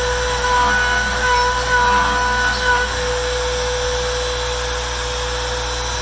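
Trim-router spindle on a CNC router running at a steady high-pitched whine while its bit cuts MDF. About three seconds in, the changing cutting noise over the whine drops away, leaving the motor's steady tone.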